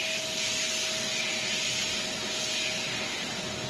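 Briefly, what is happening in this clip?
Kärcher SGV 8/5 steam vacuum cleaner running with a steady motor whine.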